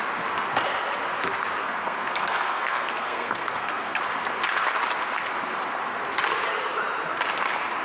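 Audience applauding, a steady mass of hand claps with no let-up.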